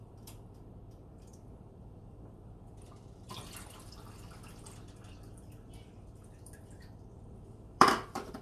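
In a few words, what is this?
pouring water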